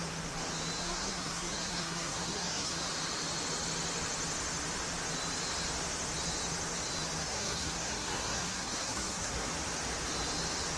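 JR 209 series electric commuter train approaching slowly in the distance, a low rumble that grows from about halfway, over a steady hum and hiss.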